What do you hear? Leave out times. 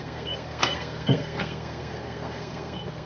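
Steady low machine hum with scattered clicks and knocks, and short high beeps now and then.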